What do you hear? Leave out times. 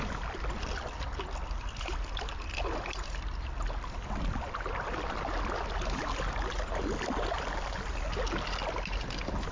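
Shallow river water running and lapping around a wading angler, over a steady low rumble of wind on the microphone.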